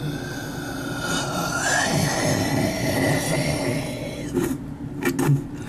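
A long, slow breath blown out through pursed lips, with a faint whistle-like tone rising in it, followed by a few quick clicks about four and a half seconds in.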